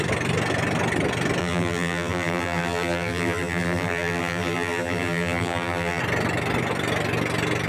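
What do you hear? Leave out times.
Engine of a motorized outrigger fishing boat (bangka) running steadily while the boat is under way, at an even pace with no change in speed.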